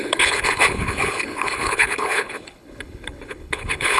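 Footsteps crunching through dry leaves and twigs, with brush scraping and rubbing, quieter for a moment about three seconds in.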